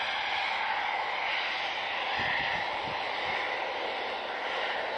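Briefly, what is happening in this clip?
Diamond DA42 twin-engine propeller aircraft at takeoff power on its takeoff roll and lift-off: a steady engine and propeller drone that slowly fades.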